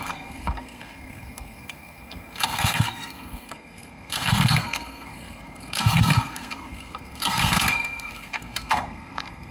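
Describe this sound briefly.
Coleman CT100U mini bike's small engine being pull-started over and over, about seven pulls, the first the loudest. Each pull turns the engine over briefly with a rattling whir, and it does not catch. The choke is on for its first cold start.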